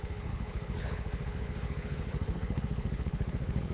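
Trials motorcycle engine idling steadily, its rapid firing pulses heard close up.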